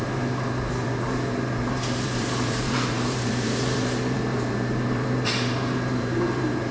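Steady low mechanical hum holding one even low tone, with a short sharp hiss about five seconds in.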